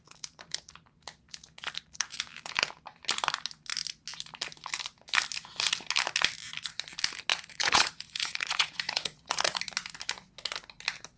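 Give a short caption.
Crinkly plastic snack wrapper around a chocolate-coated marshmallow biscuit being squeezed and crumpled in the hands: a dense, irregular run of crackles and rustles.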